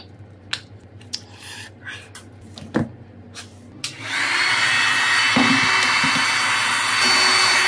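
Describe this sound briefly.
A few light clicks and taps of small tools on a phone.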